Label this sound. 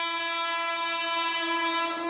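train horn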